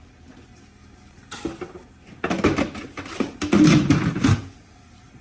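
A cluster of sharp clattering knocks, as of hard objects being handled and set down, coming in rapid succession from about two and a half to four and a half seconds in, with a heavier thud-like part near the end.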